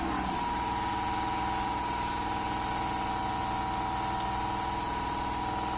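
Water pump of a medium-pressure misting machine running steadily, a constant motor hum with a high tone in it that settles about half a second in. The machine is running normally with enough inlet water pressure.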